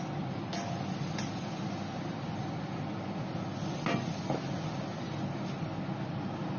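A wok set down on a glass hob: one sharp knock about three and a half seconds in and a smaller knock just after, over a steady background hum. A couple of faint clicks near the start as the last pieces are tipped from the wok onto the plate.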